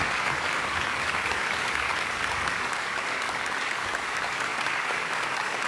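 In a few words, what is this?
audience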